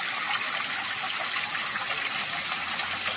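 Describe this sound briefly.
Small rock waterfall trickling and splashing steadily into a garden pond.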